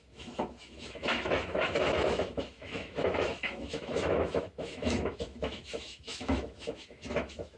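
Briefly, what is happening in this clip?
Irregular knocks, scrapes and rustles from handling painting materials and a handheld phone, with a few louder clusters of clatter.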